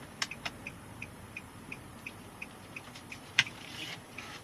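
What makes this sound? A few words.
turn signal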